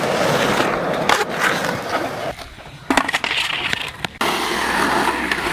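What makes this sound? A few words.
skateboard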